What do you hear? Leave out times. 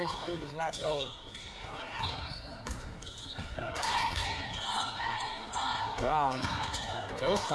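Basketball bouncing on a hardwood gym floor during live play, with players' and spectators' voices in a large gym.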